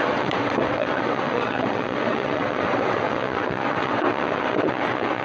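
A car's hood latch being worked by hand: a few light clicks and knocks over steady outdoor background noise.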